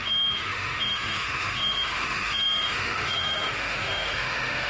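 Box truck's reversing alarm beeping, a single high tone about once every three-quarters of a second as the truck backs up. The beeps grow fainter near the end.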